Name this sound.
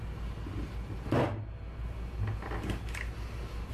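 hand tool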